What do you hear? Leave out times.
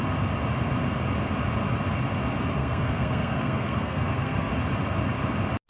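Steady flight-deck background noise, an even hum and hiss of the airliner's cooling fans and air conditioning.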